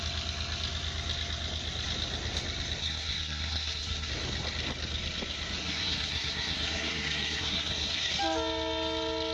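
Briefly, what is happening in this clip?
Pakistan Railways diesel-hauled passenger train running past: the locomotive's low engine drone fades as it moves away while the coaches roll by with a steady rumble and clatter over the rail joints.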